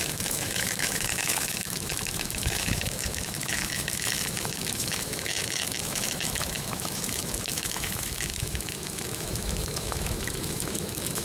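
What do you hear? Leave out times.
Pahoehoe lava crackling and ticking as its cooling crust cracks, with brush it has set alight crackling as it burns.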